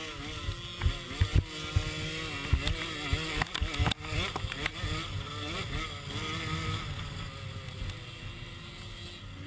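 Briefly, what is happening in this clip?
Small two-stroke engine of a youth 50cc automatic motocross bike, revving up and down over and over as it is ridden hard around a dirt track. Sharp knocks from the bike hitting bumps cut through it again and again.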